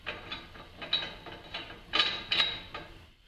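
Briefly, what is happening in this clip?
Metal-shop work on a steel-tube frame.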